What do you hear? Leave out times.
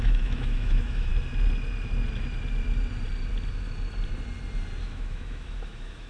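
Honda Gold Wing touring motorcycle riding along a winding road.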